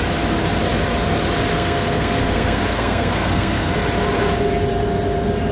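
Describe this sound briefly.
CNC vertical turning lathe turning a large metal ring forging: a steady machining noise with the hiss of coolant spray and a low steady hum, broken by three sharp clicks.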